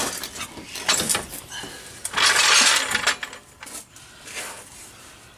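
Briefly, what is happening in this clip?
Metal clinking and scraping as a Jeep Wrangler YJ rear axle housing is shifted by hand under the vehicle. Scattered clicks.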